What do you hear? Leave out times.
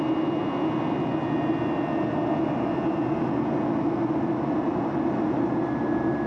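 Steady cabin noise inside a Boeing 737-800 climbing out: the drone of its CFM56-7B turbofan engines and the rush of air over the fuselage.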